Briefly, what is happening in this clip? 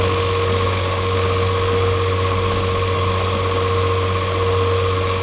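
Avid Flyer light aircraft's engine and propeller running steadily at low power while taxiing: an even drone with higher steady tones on top.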